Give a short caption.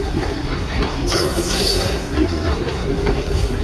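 Container wagons of a freight train rolling past close by.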